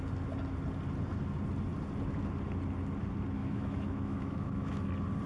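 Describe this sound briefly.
Marine diesel engines of a harbour tug and a small cargo ship running steadily at close range: a low, even hum.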